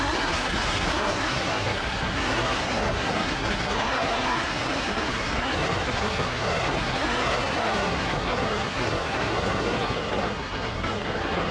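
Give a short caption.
Wind rushing over the microphone of a camera on a moving sport motorcycle.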